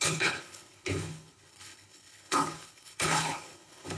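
A steel spoon and a ladle scraping and knocking against a kadai as noodles and rice are tossed together, in about six sudden, short strokes at irregular spacing.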